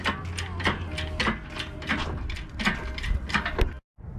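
Ratcheting metal clicks in quick, uneven strokes as a K24 engine's mount bolts are tightened on an engine hoist, cutting off suddenly about four seconds in.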